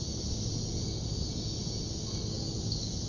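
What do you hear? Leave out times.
Insect chirping.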